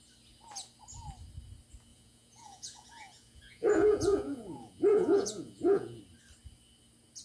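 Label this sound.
dog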